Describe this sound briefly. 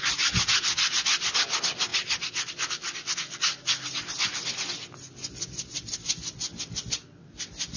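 Fingers rubbing quickly through hair and over the scalp during a head massage, a dense scratchy rustle.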